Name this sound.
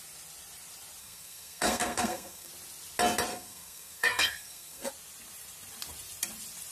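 frying pan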